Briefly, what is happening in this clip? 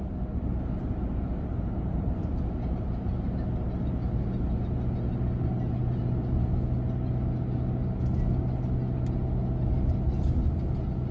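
Car cabin noise while driving: steady road and tyre rumble with a low engine hum.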